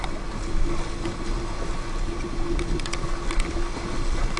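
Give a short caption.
River water rushing and splashing around an inflatable kayak running a riffle, with scattered sharp splashes and a steady low hum underneath.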